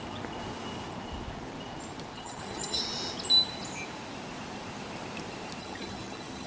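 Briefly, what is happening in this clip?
Small birds chirping and trilling over a steady rush of flowing river water.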